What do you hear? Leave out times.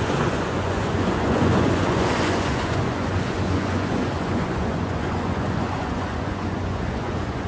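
Water rushing and splashing past a moving ship's hull, with gusts of wind on the microphone and a steady low engine hum underneath.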